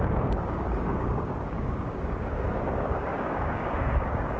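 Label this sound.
helicopter gun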